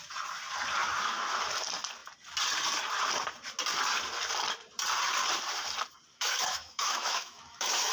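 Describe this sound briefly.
A trowel and a hand float scraping and rubbing over a wet cement surface as it is smoothed. The gritty strokes come one after another, with short breaks between them.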